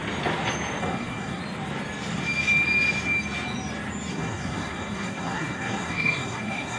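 Excavator demolition noise: steady clatter and rumble with high-pitched metal squeals, the loudest from about two and a half to three and a half seconds in and again about six seconds in.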